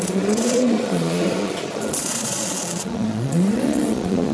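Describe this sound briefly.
MIG welder laying tack welds on a patch panel.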